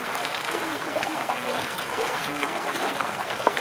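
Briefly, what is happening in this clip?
Steady running water, like a stream or trickle: an even rushing hiss with fine dripping ticks through it, and faint short low notes scattered underneath.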